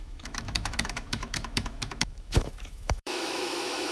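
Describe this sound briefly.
A quick, irregular run of clicks and taps.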